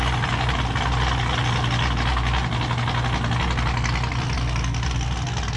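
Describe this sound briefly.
A car engine idling steadily, a continuous low hum with no change in speed.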